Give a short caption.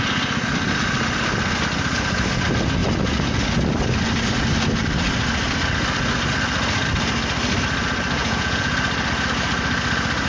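Miniature 7¼-inch gauge BR Class 03 shunter outline locomotive running along the track.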